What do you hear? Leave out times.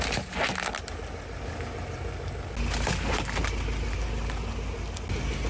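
A car tire rolling slowly over plastic cups full of water beads, crushing them: repeated sharp cracks and pops of plastic with wet squashing of the beads, over a low rumble of the car's engine and tires.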